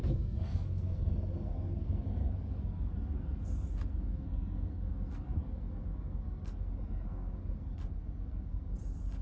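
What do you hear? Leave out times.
Vehicle idling, heard from inside the cabin as a steady low rumble.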